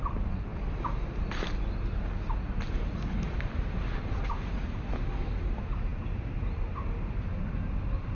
BiHu Park, Taipei City - Sitting on a park bench high
Sitting on a park bench high, Frogs sound, Aircraft flying through